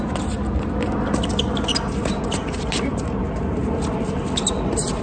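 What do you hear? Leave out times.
Tennis balls struck by rackets and bouncing on a hard court during a doubles rally.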